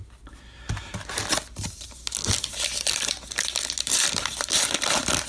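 A baseball card pack's wrapper being torn open and crinkled by hand, after a softer rustle as the pack is drawn from the box. The tearing and crinkling start about three seconds in and are loudest near the end.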